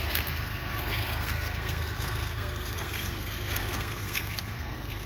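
A flock of sheep crunching and chewing Brussels sprouts, many small crisp clicks and snaps, over the steady low hum of an idling tractor engine.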